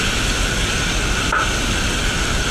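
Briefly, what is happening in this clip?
Chain pickerel pieces sizzling in a frying pan with a steady hiss.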